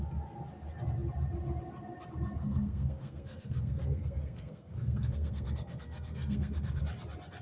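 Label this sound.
oil pastel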